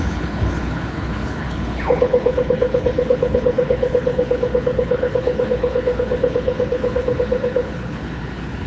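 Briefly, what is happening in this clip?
Australian audio-tactile pedestrian crossing signal: a quick falling 'laser' sweep.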